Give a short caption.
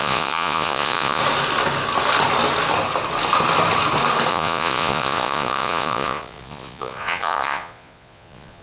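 Manual plastic vegetable chopper worked fast by hand, its blades whirring and rattling as they chop onions into a loud, continuous clatter.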